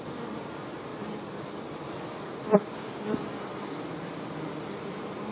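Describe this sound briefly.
Honeybee colony buzzing: the steady, dense hum of many bees clustered (bearding) on the front of the hive.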